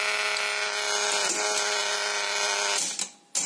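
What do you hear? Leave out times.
Steady electrical buzz with many overtones from the loudspeaker of a 1960s Geloso Vanguard reel-to-reel tape recorder. It is interference from the recorder's running drive motor, which makes playback unlistenable; the owner suspects a filter capacitor no longer suppressing the motor's electrical noise.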